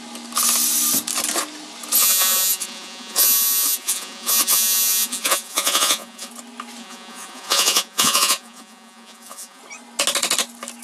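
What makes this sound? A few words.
cordless drill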